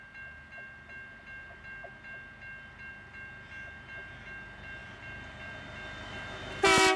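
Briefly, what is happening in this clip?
Freight train hauled by two diesel locomotives.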